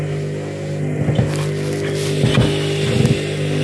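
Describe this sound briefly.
Candy front-loading washing machine's motor running with a steady hum as the drum turns a load of bedding at low speed during an intermediate spin. Several dull knocks come as the bedding tumbles.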